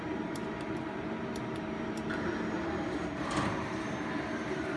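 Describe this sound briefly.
CNC turret lathe running: a steady hum from its motors and hydraulics with a few light clicks.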